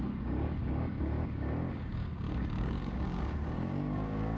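Segway Snarler ATV's 570 cc single-cylinder engine running under way, the revs climbing near the end as it accelerates.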